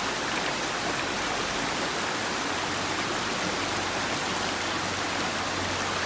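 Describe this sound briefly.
A steady, even hiss with no pitch to it, holding at one level throughout.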